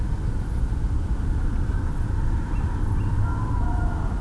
Sounds of the Night, Malvern Wells, UK
Sounds of distant traffic, owls, chickens, my faint snoring and an apple falling towards the end around 4am. From an overnight recording with the microphones on the roof of my house just below an open window in the tiles. The red map marker shows the supposed location of most of the sounds.